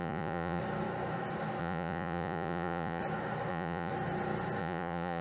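Metal lathe running steadily, machining a stainless steel swivel air fitting held in its chuck: an even mechanical hum with several held tones.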